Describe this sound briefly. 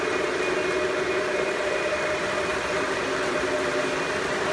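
A machine running steadily: a loud, even drone with a few held tones, unchanged throughout.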